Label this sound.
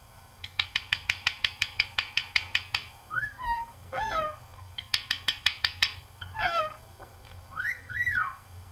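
parakeet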